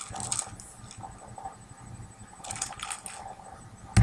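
A plastic treat-dispensing ball with dry kibble inside, rattling in short bursts as cats push it across carpet, then one sharp knock a little before the end.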